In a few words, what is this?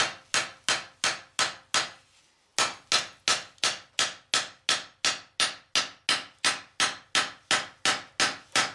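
hammer on anvil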